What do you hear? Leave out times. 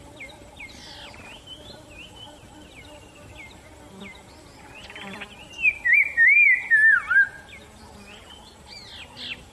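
Birdsong: a songbird sings a loud phrase of quick notes, each rising and falling, that step downward in pitch.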